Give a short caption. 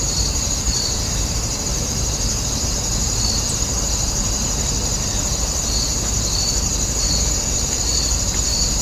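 Insects chirping in a steady chorus.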